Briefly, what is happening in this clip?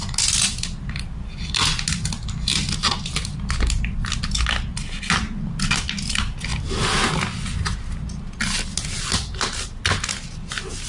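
Clear plastic wrap being slit and torn off a plywood mini chest of drawers: irregular short scratching, tearing and crinkling strokes.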